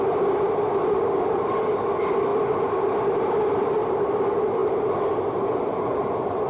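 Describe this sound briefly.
Madrid Metro train running, heard from inside the carriage: a loud, steady rumble with a constant hum.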